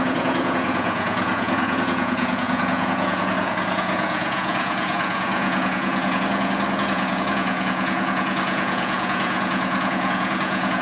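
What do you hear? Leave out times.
2014 Yamaha Bolt's air-cooled V-twin idling steadily through aftermarket Vance & Hines exhaust pipes.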